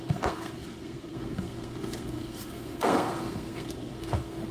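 Trading cards and packs handled on a table: a few light clicks, then one sharper knock about three seconds in, over a faint steady hum.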